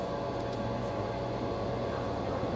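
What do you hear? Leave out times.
Train at a railway station, a steady running hum with several held steady tones.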